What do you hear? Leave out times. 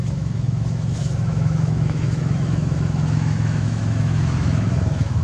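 A steady low engine hum from a motor vehicle running, with a few faint clicks.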